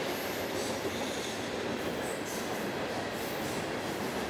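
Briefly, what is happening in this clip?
Freight train of open-top hopper cars rolling past close by, a steady loud rumble of steel wheels on rail with short high-pitched wheel squeals now and then.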